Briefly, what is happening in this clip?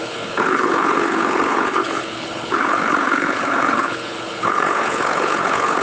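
Carbide-tipped boring bar on a milling machine spindle running in reverse, its tip knocking against the block's corner on every turn as it sweeps a radius: a steady, rapid cutting chatter.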